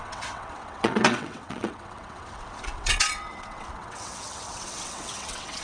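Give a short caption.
Water from a garden hose running as a spade and trowels are rinsed and wiped by hand.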